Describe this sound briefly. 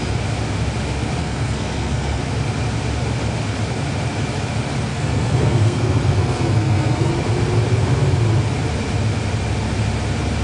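Cabin sound aboard a NABI 416.15 transit bus with its Cummins ISL9 inline-six diesel running, a steady drone of engine and road noise.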